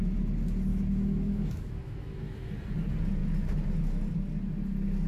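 City bus engine heard inside the cabin, a steady low drone under way. It eases off about one and a half seconds in, then picks up again.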